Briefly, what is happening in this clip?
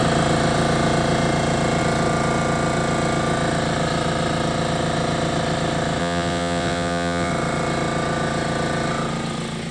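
Fortress air compressor running, its motor and pump giving a loud, steady hum with a rapid beat as it builds tank pressure.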